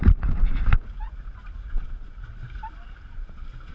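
A loud rumbling burst lasting about a second at the start, with a smaller one near two seconds, over the steady low noise of water and wind on a pedal catamaran moving across choppy sea; a few faint short squeaks.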